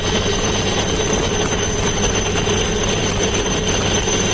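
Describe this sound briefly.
Helicopter's turbine and rotor noise heard from on board.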